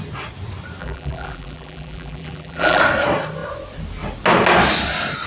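A boy's heavy breath out, like a gasp or sigh, about three seconds in. A moment later come two sharp knocks of handling noise, the loudest sounds, over faint room noise.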